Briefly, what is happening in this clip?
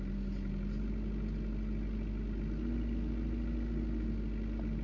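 Atlas Copco QAS 15 KD diesel generator set running steadily with an even hum.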